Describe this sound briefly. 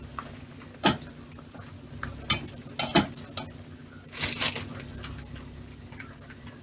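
A long-handled spoon clinking and scraping against the inside of a stainless steel pot of boiled corn as seasoning is lifted out of the cooking water: a handful of separate clinks.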